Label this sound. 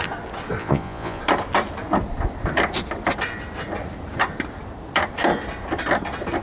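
socket ratchet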